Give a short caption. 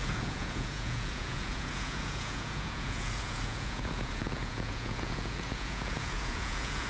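Heavy rain falling steadily, an even hiss, over city street traffic with a low engine hum underneath.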